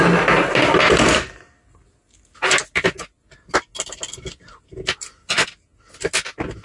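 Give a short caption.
Handling noise from airsoft rifle disassembly on a wooden tabletop.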